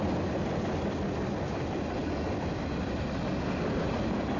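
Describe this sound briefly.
Mixed freight cars of a fast-moving Union Pacific manifest train rolling past: steady noise of steel wheels running on the rails.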